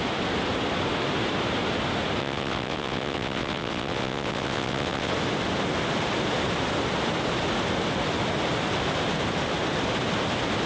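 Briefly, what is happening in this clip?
Loud, steady rush of whitewater pouring over the rocks of the Russian River Falls.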